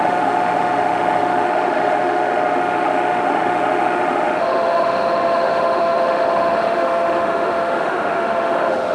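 Vertical milling machine with a long end mill cutting through an aluminum block: a steady, loud whine with a few tones that shift to a new pitch about halfway through and again near the end.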